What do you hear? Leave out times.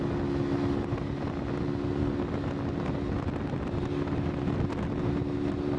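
Runner Kite 100cc scooter engine running at a steady cruising speed, its note drifting only slightly in pitch, with wind rushing over the microphone.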